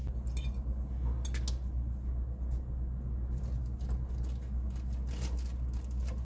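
Small clicks and crackles from pieces of frozen yogurt bark being handled on a ceramic plate, then a glass syrup bottle being tipped over it, with a steady low hum underneath.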